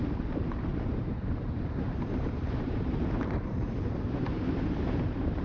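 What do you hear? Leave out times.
Wind buffeting the microphone and tyre rumble from a Dualtron Thunder electric scooter riding at speed over rough, patched asphalt, a steady low noise with a few faint knocks from bumps in the road.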